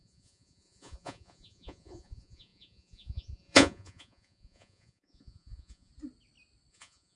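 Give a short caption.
Sharp strikes of a hand tool on bamboo during bamboo wall construction.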